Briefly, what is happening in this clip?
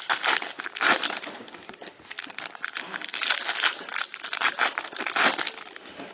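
Foil trading-card pack wrappers crinkling as packs are handled and opened by hand: a dense run of crackles and rustles that comes in bunches.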